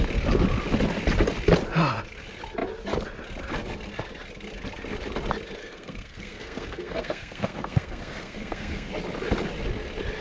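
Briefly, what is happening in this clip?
Mountain bike riding down a steep, rough dirt trail.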